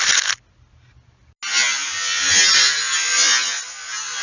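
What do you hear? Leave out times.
A plastic 3x3 speedcube being turned by hand.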